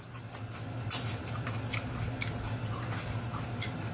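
Close-miked chewing with the mouth closed: soft, irregular wet mouth clicks and smacks, about a dozen, over a low steady hum.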